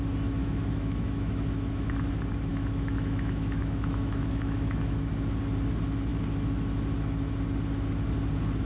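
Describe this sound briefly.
A steady machine drone with a constant hum and a low rumble, unchanging in level or pitch.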